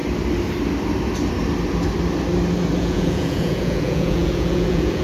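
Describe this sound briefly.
Deutsche Bahn ICE high-speed train approaching and running past a station platform.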